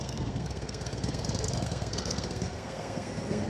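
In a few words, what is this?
engine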